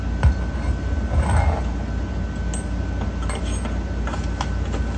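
A few light clicks and clinks as a chrome exhaust pipe is handled and offered up against a scooter's engine casing, with a short rustle about one and a half seconds in, over a steady low hum.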